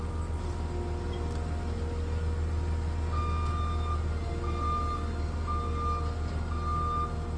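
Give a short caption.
ASV compact track loader's diesel engine running steadily.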